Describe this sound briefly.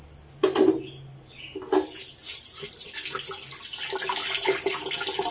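Two sharp knocks.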